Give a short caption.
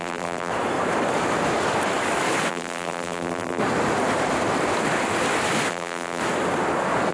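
Small sea waves breaking and washing in over rocks at the shoreline.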